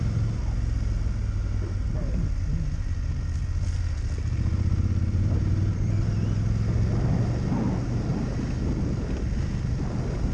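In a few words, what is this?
motorcycle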